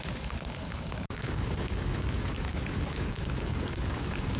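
Wood campfire crackling, with sharp pops scattered irregularly over a low steady rumble and a momentary break about a second in.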